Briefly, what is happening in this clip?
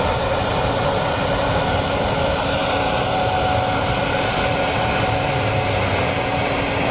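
Gleaner S96 combine running while harvesting soybeans: a steady machinery drone with a constant whine.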